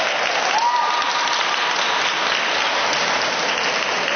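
Audience applauding steadily, a dense run of hand claps.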